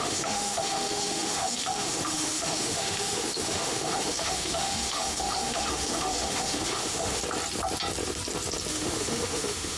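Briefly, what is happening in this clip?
Chopped garlic sizzling in oil in a stainless-steel frying pan, stirred with a wooden spoon that taps and scrapes against the pan.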